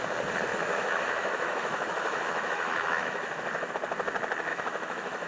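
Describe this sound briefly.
A Bell 206-series turbine helicopter running close by, its turbine whine and rotor blades going steadily.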